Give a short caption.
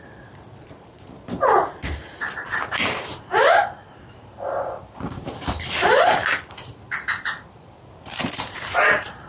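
A dog whining several times in short calls that slide up and down in pitch, mixed with the crackle of adhesive tape being handled and pressed down on a canvas.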